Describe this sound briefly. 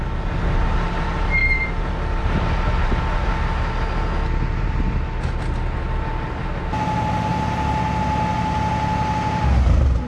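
Heavy rotator tow truck's diesel engine running steadily.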